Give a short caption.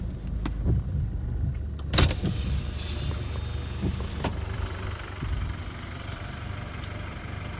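A 4x4 vehicle's engine pulling in low-range four-wheel drive with the revs held up, heard from inside the cab.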